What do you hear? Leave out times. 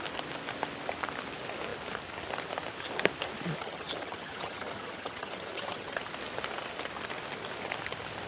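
Light rain pattering.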